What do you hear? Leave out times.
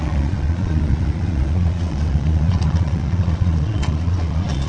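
Steady roadside traffic rumble.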